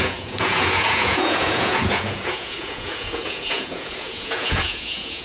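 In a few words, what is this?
baby walker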